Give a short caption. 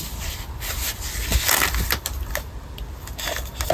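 Mostly near silence, with faint handling sounds of a plastic doll head being worked by hand.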